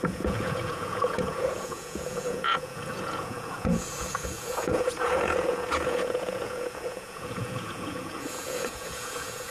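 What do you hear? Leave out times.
Underwater sound picked up by a diver's camera.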